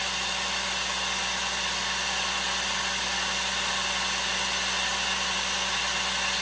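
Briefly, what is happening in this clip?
Electric heat gun running steadily, its fan blowing with a constant motor hum, heating a freshly powder-painted jig head.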